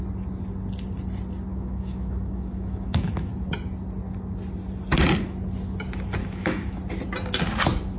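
Handling noises as a banana is peeled by hand and a spoon is taken from a glass bowl: a few short sharp knocks and clicks, the loudest about halfway through, over a steady low hum.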